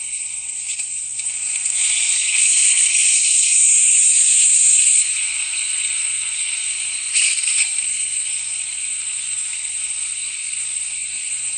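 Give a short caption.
Compressed air hissing out of an air tank through a slow leak.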